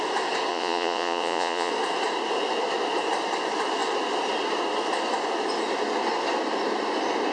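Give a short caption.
New York City subway express train of R160A and R160B cars running through a station at speed without stopping, its wheels on the rails making a steady, loud rumble.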